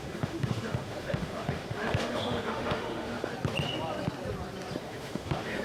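Nohejbal (futnet) ball being kicked and bouncing on clay courts: a series of sharp thuds at irregular intervals, the loudest about three and a half seconds in, with voices of players and spectators in the background.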